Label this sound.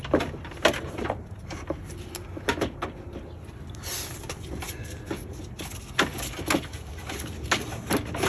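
radiator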